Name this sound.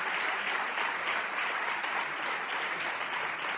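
applause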